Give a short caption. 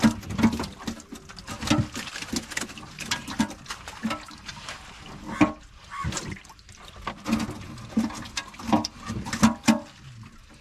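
Water splashing and sloshing, with many irregular knocks and slaps.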